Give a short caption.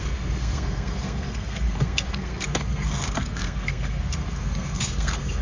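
Eating sounds: chewing and the clicks and scrapes of a plastic fork in a foam takeout box, over the steady low rumble of a car.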